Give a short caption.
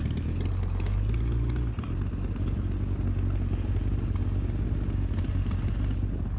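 Motorcycle engine running steadily at low revs as the bike rolls slowly.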